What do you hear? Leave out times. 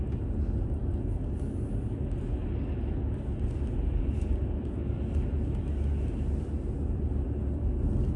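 Car driving on a road, heard from inside the cabin through a dashboard camera: a steady low rumble of engine and tyre noise.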